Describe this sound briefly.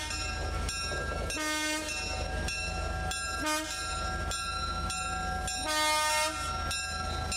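Small switcher locomotive (USA 7751) running past pulling a caboose and an open passenger car, its engine droning steadily over rolling wheels.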